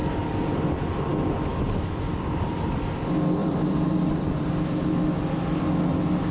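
A 300-horsepower outboard motor runs at speed with a steady engine drone, under the rush of wind and water against the hull. The drone grows a little stronger about halfway in.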